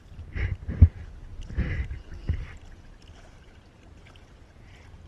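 Shallow water sloshing and lapping over a rock shelf as a hand works in it, with a few low thumps around one and two seconds in, the loudest just after a second.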